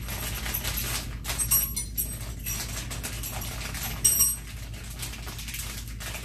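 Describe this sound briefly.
Small metal screws and fittings clinking as they are handled from a plastic hardware bag.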